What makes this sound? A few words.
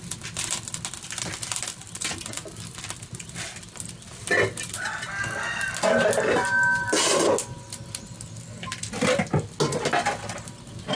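rooster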